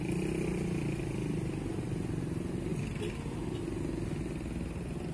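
A large diesel coach engine idling steadily, with street traffic around it.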